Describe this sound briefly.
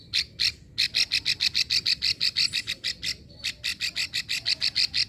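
Female plain prinia (prenjak sawah) giving its long rattling 'ngekrek' call: a rapid, even run of sharp high clicks, broken several times by brief pauses.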